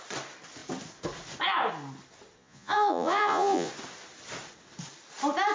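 Plastic wrap crinkling and tearing as a boxed package is unwrapped. Loud high-pitched wordless vocal sounds come over it: a falling wail about one and a half seconds in and a rising-and-falling one about two and a half seconds in.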